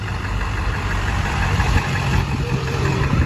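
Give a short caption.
A vehicle engine idling steadily, a constant low hum.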